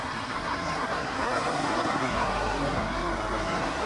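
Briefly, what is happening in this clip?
Heavy trucks and cars driving past on a wet road, with diesel engines running and tyres hissing on the wet surface.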